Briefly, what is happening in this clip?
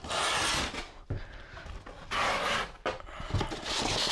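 Cardboard and styrofoam packing being handled as a box is slid open and its foam inserts are pulled out: several stretches of scraping and rubbing, with a few light knocks.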